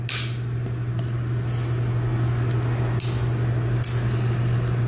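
Three sharp clicks of the switches and buttons on a wooden LED busy board toy being pressed and flicked, the last two about a second apart, over a steady low hum.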